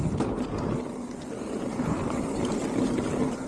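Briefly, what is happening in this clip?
Mountain bike riding fast down a dirt trail.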